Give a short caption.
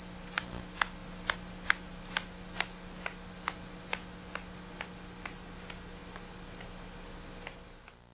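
A passenger train running past on the track.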